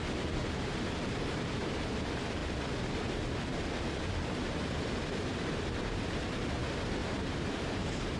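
Mountain stream's water rushing, a loud, steady, even rush.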